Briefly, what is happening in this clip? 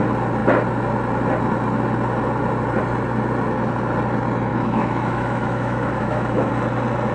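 Handheld gas torch burning steadily with a constant hiss as glass rods are melted in its flame, with a few brief clicks.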